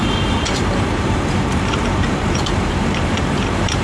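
A chrome aftermarket silencer being pushed onto a Royal Enfield Interceptor 650's exhaust pipe, giving a few light metallic clicks and taps, with a short cluster of them near the end. A steady low rumble runs underneath.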